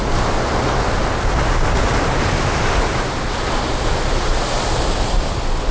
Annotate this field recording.
Sound of the waves, Very hot weather, Nearby road under construction, Zoom H6 XY